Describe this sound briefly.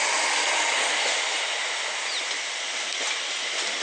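Electric multiple-unit trains, among them a Class 345 Aventra, passing at speed.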